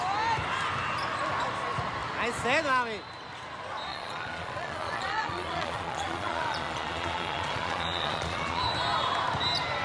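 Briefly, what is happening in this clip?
Indoor volleyball rally in a large echoing hall: constant spectator chatter, sneakers squeaking on the court and the thuds of the ball being played.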